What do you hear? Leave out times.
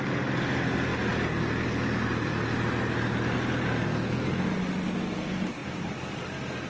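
Sonalika DI-50 RX tractor's diesel engine running steadily while working wet, muddy ground.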